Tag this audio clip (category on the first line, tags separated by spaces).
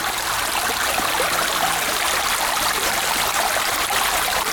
Sound effects > Natural elements and explosions
natural river flowing